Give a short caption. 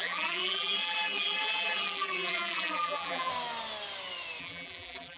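Electric hand planer running with no load.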